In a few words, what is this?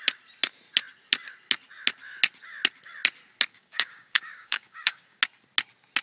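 hammer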